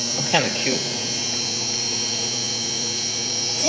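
Steady electrical mains hum, with one short, high vocal squeal falling sharply in pitch about half a second in.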